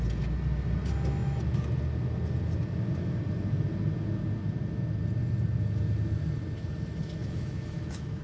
ATM Wells Fargo Emeryville
ATM Wells Fargo
Emeryville, CA, USA, 18 November 2010